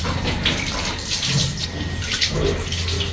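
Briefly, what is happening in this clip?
Mika SpaCare Steam Wash front-loading washing machine starting its wash: water running in and splashing around the clothes in the drum, over a steady low hum.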